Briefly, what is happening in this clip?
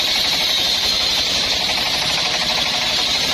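A homemade circular sawmill's blade ripping lengthwise along an old mahogany log, to cut rafters: a steady, dense machine sound with a rapid even beat running under a high cutting whine.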